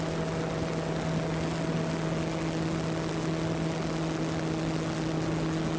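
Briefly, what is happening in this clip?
Motor and propeller of an RC model airplane running at a steady speed, heard from a camera on board the model: a constant hum over an even rushing noise of airflow.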